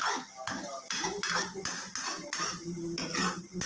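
Metal ladle scraping and knocking against a metal kadhai as thick masala gravy is stirred, about two or three strokes a second.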